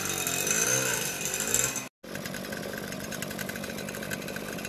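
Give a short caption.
Suzuki AX100 motorcycle's small single-cylinder two-stroke engine running as the bike is ridden slowly, its revs rising and falling throughout.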